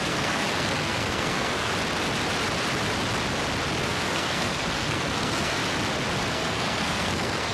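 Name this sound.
static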